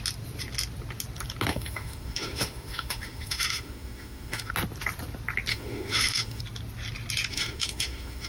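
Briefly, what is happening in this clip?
A cat crunching dry kibble: quiet, irregular bursts of chewing, with a sharper click now and then.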